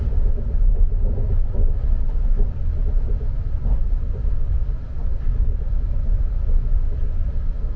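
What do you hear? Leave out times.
Rokko Liner rubber-tyred automated people mover running along its guideway, heard from inside the car: a steady low rumble.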